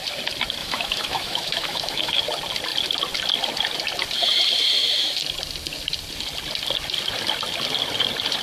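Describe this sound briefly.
Underwater scuba regulator exhalations.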